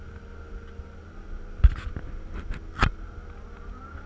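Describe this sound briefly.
Cat 323 excavator heard from inside the cab: the engine and hydraulic pump run steadily with a high whine, the pitch shifting a little as the boom and bucket are worked.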